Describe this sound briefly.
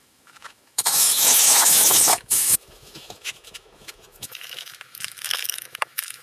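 A soft brush scratches parting powder over a mould pattern.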